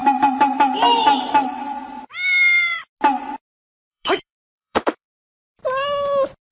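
Domestic cat meowing: two long meows that rise and fall in pitch, about two and a half and six seconds in, with a few short sounds between them and another meow starting near the end. A fading sound with steady tones fills the first two seconds.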